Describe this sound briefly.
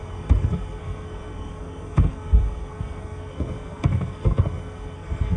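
Computer keyboard typing: about ten keystrokes at an uneven pace, each a short low knock, over a steady electrical hum from the recording setup.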